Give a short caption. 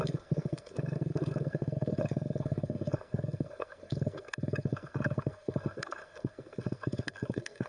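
Muffled underwater noise heard through a camera's waterproof housing.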